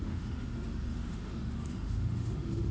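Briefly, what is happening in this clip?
Cabin sound of a LiAZ 5292.67 city bus under way, its compressed-natural-gas YaMZ-53624 engine giving a steady low drone with road noise.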